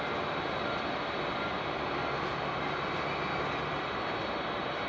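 Jet airliner engines running, a steady rush of noise with a faint high whine over it.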